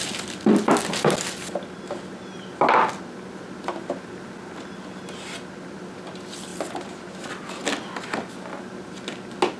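Plastic shrink wrap crackling as it is pulled off a product box and crumpled, with a sharp knock about three seconds in. After that come quieter scattered rustles and light clicks as the cardboard box and paper inserts are handled.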